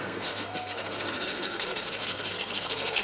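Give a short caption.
Winsor & Newton Pro alcohol marker's chisel nib rubbing back and forth on paper while colouring in a swatch: a steady scratchy hiss of quick strokes.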